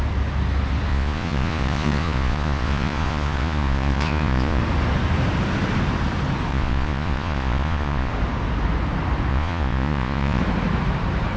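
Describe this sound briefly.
Road traffic on a city street: steady engine and tyre noise.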